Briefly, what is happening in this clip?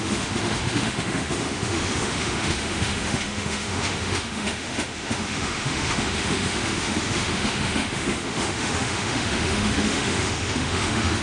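Open-top coal hopper cars of a slow freight train rolling past, steel wheels clicking over the rail joints with a steady rumble.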